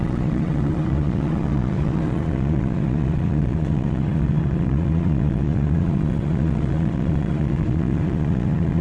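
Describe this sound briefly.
Steady low drone of a ride train in motion, its engine and running gear heard from on board.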